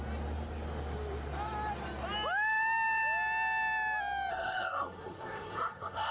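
A low, steady rumble from the Amphicar's engine as the car rolls off the launch ramp into the water. About halfway through, several voices let out long, high whoops that rise and fall, lasting two to three seconds.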